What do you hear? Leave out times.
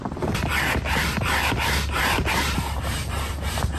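Inflatable boat being pumped up.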